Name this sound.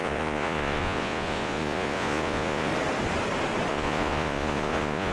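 ocean waves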